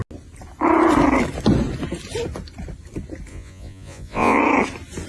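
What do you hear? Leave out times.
A Rottweiler growling through bared teeth.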